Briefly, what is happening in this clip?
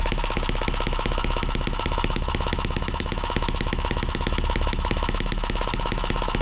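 M17B miniature single-cylinder four-stroke model engine running on its first run, firing in a fast, steady beat that is a little uneven. The engine is brand new and not yet broken in.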